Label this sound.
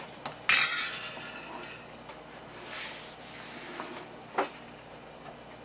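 dishes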